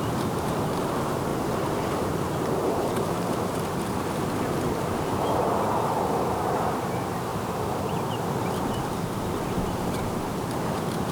Soundscapes > Nature
Olsztyn Góry Towarne Jura Krakowsko-Częstochowska 2025-06-21 14:48 Field Recording
Mostly wind, flies and traffic noise from the distance. Unfortunatelly track is short, because of people and their noises. I had to change location.
ambience, ambient, birds, field-recording, jura, nature, olsztyn, poland, sound-note, soundscape, wind, zoom-h4n-pro